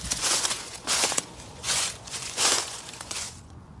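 Footsteps crunching through dry fallen leaves on a forest floor, about five steps at a steady walking pace.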